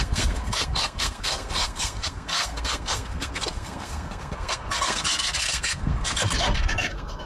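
Rake scraping over brick paving in quick repeated strokes as pulled weeds are dragged together. The scraping grows louder and more continuous about four and a half seconds in, then eases off near the end.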